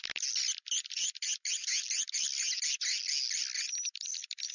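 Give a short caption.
Swiftlet lure call: a dense, rapid, high-pitched twittering of swiftlet chirps, broken by many brief gaps, played to draw swiftlets to a swiftlet house.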